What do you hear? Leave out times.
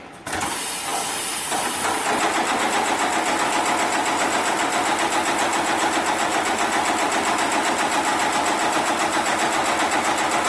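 Hightex 733 computerised pattern sewing machine stitching polyester lifting-sling webbing. A few short clicks come first.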